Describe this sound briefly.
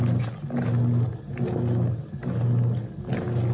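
Wanke Sally 5 kg semi-automatic washing machine agitating a full, foamy load.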